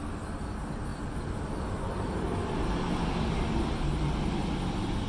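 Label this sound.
vehicle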